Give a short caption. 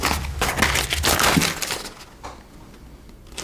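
Paper rustling and crinkling as dropped papers and belongings are gathered up by hand from a carpeted floor.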